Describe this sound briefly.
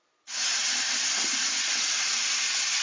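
Cut seaweed (miyeok) sizzling steadily as it is stir-fried in sesame oil in a stainless steel pot.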